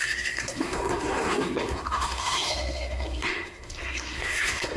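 Manual toothbrush scrubbing teeth in quick, irregular back-and-forth strokes, with a short pause about three and a half seconds in.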